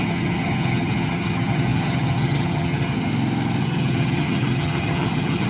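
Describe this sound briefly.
Spider ILD02 remote-controlled slope mower's engine running steadily, a constant low drone.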